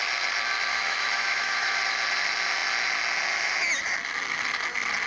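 Electric hand drill running steadily under load, its bit cutting a hole through metal bar stock clamped in a vise. The motor's pitch dips briefly about three and a half seconds in, then picks up again.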